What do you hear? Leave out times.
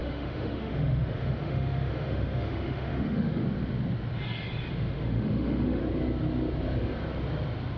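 A motorcycle engine running steadily at low speed.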